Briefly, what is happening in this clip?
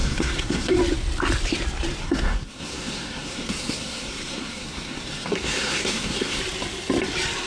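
Food sizzling as it fries in an aluminium pot.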